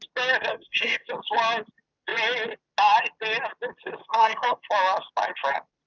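A man speaking steadily, heard through a Zoom call's audio, with the gaps between his phrases cut to dead silence.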